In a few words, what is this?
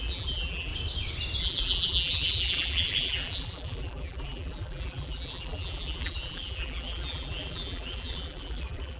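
parrot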